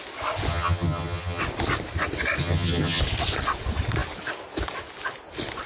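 A small dog panting and snuffling close by over footsteps crunching on a dry path of twigs and leaf litter. A low rumble on the microphone swells in the middle.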